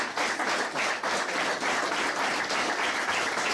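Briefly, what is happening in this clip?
Audience applauding steadily: a continuous wash of many hands clapping.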